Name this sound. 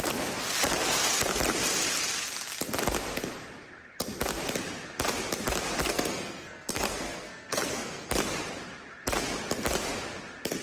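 fireworks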